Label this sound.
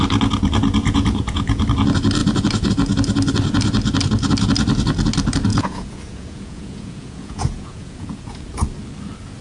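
hand saw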